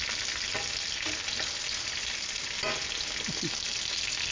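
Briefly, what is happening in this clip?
Egg-battered chicken cutlets sizzling steadily as they shallow-fry in olive oil in a skillet.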